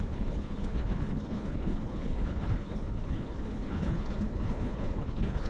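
Wind buffeting the microphone over the steady rumble of mountain bike tyres rolling on a dirt forest track, with a few scattered clicks.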